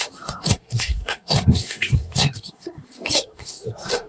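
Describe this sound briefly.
Hands working a piece of bread dough: soft pats, taps and sticky rustles as the seams are pinched closed and the dough is shaped into a ball.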